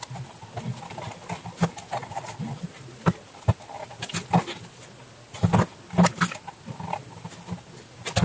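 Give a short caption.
Scattered light clicks and taps from tweezers and fingers handling a plastic microwave front panel fitted with wired tactile micro switches.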